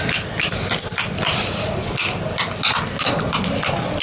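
Metal spoon clinking and scraping against a glass bowl while mashing fire-roasted eggplant and tomatoes, in irregular taps several times a second.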